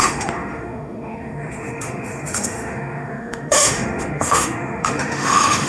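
Aluminium idli plates clinking and knocking as the idli stand is handled: a metallic click near the start, two sharper knocks about four seconds in, and a few lighter taps near the end.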